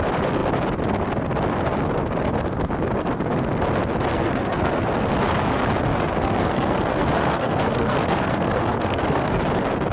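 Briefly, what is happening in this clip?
Steady rushing noise of a moving vehicle: road and wind noise, with wind buffeting the microphone.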